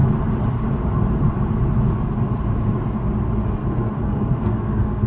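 Road noise inside a moving car's cabin: a steady low rumble of engine and tyres on the road.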